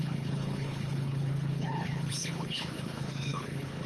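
Wild long-tailed macaques calling: short high squeaks and arched chirps come in from about halfway through, over a steady low hum.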